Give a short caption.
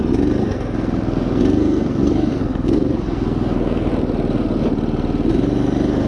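Predator 212 single-cylinder engine on a riding mower running steadily while the mower drives along, a loud even drone with only small rises and dips.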